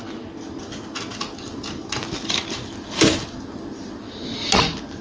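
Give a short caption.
Pet rats moving about their cage: faint scratching and rustling in the bedding and on cardboard and wood.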